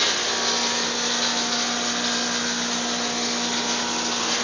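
Steady machine whirr with a constant hum, an electric motor running without change, such as a woodworking machine in a timber workshop.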